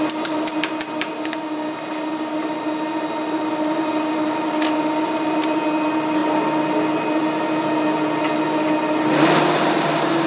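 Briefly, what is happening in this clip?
A 10 hp spindle shaper running with a steady whine while its cutter shapes a mahogany easement fed against the bearing collar.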